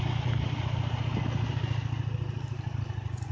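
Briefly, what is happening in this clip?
Engine of a moving road vehicle running steadily at a low hum while driving.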